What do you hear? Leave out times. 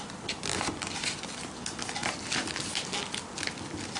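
A sheet of white paper being folded and creased by hand: irregular crinkling and rustling, with scattered sharp crackles as the folds are pressed down.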